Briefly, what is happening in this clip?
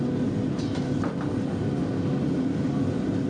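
Steady roar of a commercial kitchen's wok burner and extraction hood, with scattered clanks and scrapes of a metal ladle against the wok as noodles are stir-fried and tossed.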